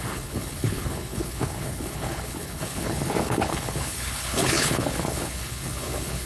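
Soapy sponges squeezed and squished by hand in a sink full of dish-soap suds: a run of short wet squelches and crackling foam, with one louder squelch of water a little past the middle.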